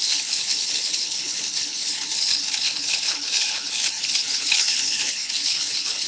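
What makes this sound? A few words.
fabric shaver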